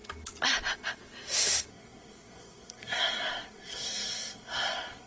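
A woman's sharp, hissing breaths through the mouth, about five of them, the way one pants against the burn of very spicy Buldak fire noodles. A sharp click just under a second in.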